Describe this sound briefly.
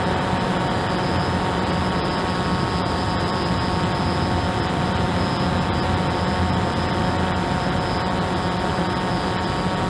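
Hubsan 109 quadcopter's motors and propellers whining steadily, heard from its onboard camera. The several tones shift in pitch now and then as the motors speed up and slow down.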